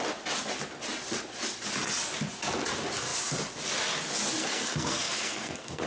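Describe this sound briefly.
Cardboard box and packing being handled: cardboard flaps and inserts scraping and sliding against each other in irregular rubs.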